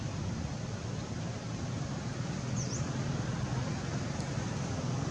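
Steady low rumble with hiss, a constant outdoor background noise with no monkey calls, and one brief faint high chirp about two and a half seconds in.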